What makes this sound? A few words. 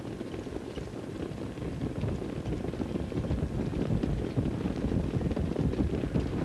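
horses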